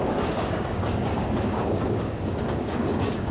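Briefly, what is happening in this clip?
Alishan Forest Railway train running through the forest, with steady rolling noise and the clatter of its wheels on the narrow-gauge track.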